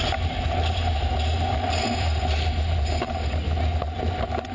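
Kick scooter wheels rolling fast over a smooth skatepark floor: a loud, steady rumble with sharp clicks now and then, more of them in the second half.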